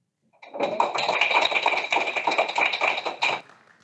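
Applause: about three seconds of hands clapping, starting about half a second in and dying away near the end.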